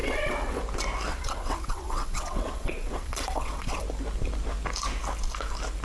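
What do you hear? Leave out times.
Biting and chewing of flaky baked chestnut cakes, close to the microphone: a stream of crisp crackles and clicks from the pastry crust at an uneven pace.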